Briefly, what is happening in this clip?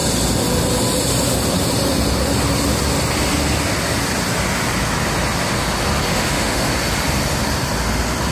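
Steady street traffic noise from passing vehicles.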